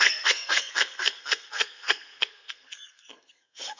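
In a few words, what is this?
laughter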